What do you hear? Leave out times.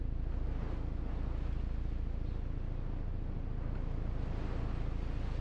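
Live-mixed experimental soundscape built from manipulated recordings of a house and its surroundings.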